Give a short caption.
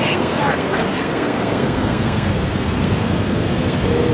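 Ocean surf breaking and washing up the beach, a steady rushing of waves with some wind on the microphone.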